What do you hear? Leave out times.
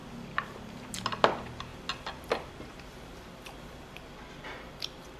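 A person eating rice with soybean-paste stew: chewing and soft squishing mouth sounds, with scattered sharp clicks of utensils against dishes.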